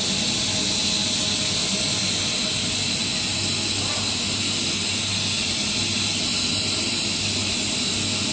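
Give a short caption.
PE/HDPE pipe extrusion line running: a steady, loud machine noise from the extruder and its barrel heater fans, with high, even whining tones over a low hum.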